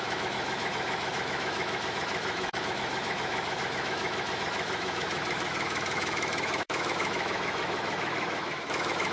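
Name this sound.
engine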